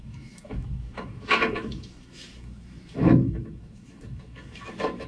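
Metal parts knocking and scraping as a brake rotor hub is worked onto a drop spindle and fitted by hand. There are a few separate clunks, the loudest about a second and a half and three seconds in.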